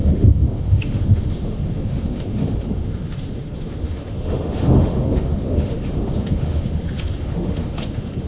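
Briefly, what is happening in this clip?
Rolling thunder rumbling almost without pause and swelling several times, over steady rain falling on the yard and pavement, picked up by a security camera's microphone.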